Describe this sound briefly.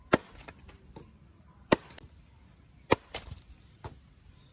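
Machete chopping sugarcane stalks against a wooden block.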